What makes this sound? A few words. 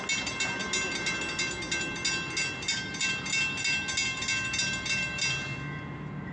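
crossing bell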